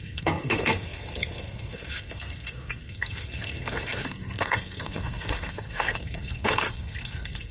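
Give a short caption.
Water running and dripping out of a slit in an above-ground pool's vinyl liner, with a few sharp clicks and knocks from handling.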